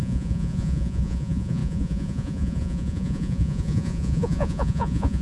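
Can-Am ATV engine running steadily under way, a low continuous rumble.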